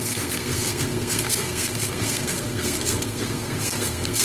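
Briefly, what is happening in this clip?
A stack of glossy Topps Star Wars trading cards being flipped through by hand, cards sliding and ticking against each other in faint, scattered clicks over a steady low hum.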